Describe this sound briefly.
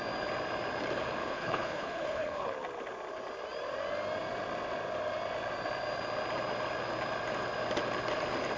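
Electric motor and propeller of a Fun Cub RC plane heard from its onboard camera: a loud whine that swings up and down in pitch again and again as the throttle is worked, with rushing air underneath.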